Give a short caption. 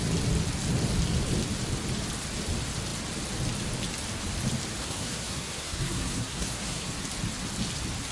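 Steady rain hiss with rolling thunder.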